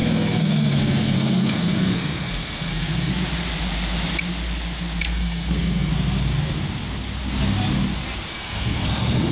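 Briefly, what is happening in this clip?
Jet boat with twin V8 engines running below, a low steady engine rumble under a wide rush of churning water and wind noise.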